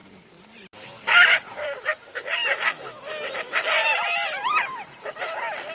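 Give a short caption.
Ethiopian wolves and honey badgers calling during a fight.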